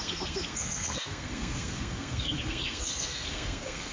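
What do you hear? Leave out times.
Small birds chirping and singing in the park trees, several short bursts of quick high notes, over a steady low outdoor rumble.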